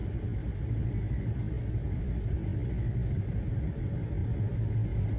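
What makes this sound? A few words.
road traffic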